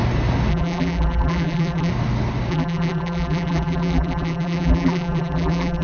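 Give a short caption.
Crane truck's engine running steadily.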